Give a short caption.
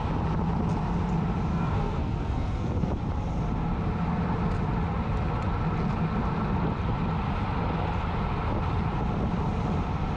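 Wind rushing over the microphone of a bicycle on a fast road descent, a loud, steady roar.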